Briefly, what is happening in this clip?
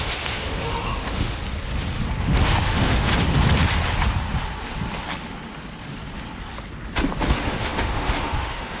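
Wind buffeting the camera microphone over the rolling noise of mountain bike tyres on a dry, leaf-covered dirt trail, swelling and fading with speed, with scattered sharp clicks and knocks from the bike rattling over bumps.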